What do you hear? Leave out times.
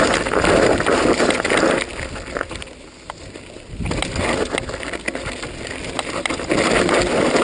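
Hardtail mountain bike on 26-inch knobby tyres rolling down a loose, dry dirt trail: tyres crunching over dirt and small stones, with the bike clattering over bumps.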